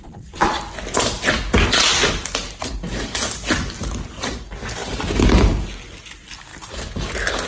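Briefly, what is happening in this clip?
Hands kneading, poking and stretching a large mass of thick slime.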